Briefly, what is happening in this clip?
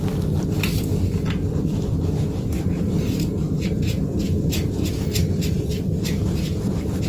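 Small clicks and scrapes of a braided toilet supply line's coupling nut being turned by hand onto the fill valve shank under the tank.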